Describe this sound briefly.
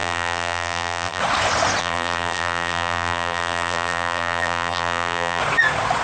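Steady trickle of a shallow stream running over stones, with a few light clicks.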